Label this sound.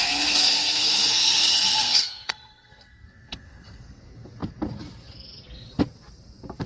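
miter saw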